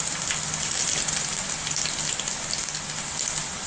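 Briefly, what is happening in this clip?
Batter-coated spinach-and-potato rolls shallow-frying in hot oil.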